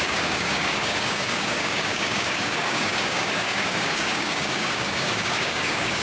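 Steady rain falling, with water pouring in streams off the edge of a corrugated roof.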